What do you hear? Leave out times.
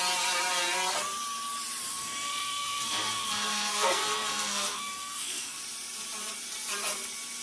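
Right-angle die grinder with a small disc grinding away a steel washer.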